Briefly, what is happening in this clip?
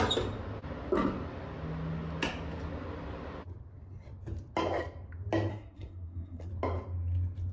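A steady hiss from the wok on the induction cooktop.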